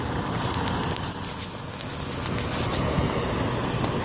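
Semi truck's diesel engine running as the Freightliner Cascadia tractor-trailer pulls slowly across a gravel lot, a steady low rumble with scattered faint clicks.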